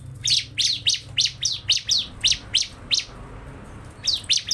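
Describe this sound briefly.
Bar-winged prinia (ciblek) singing vigorously: rapid trains of high, sharp chirps in repeated bursts with short gaps.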